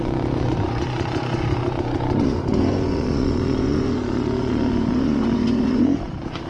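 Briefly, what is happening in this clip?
Dirt bike engine running under load, its revs rising and falling as it is ridden.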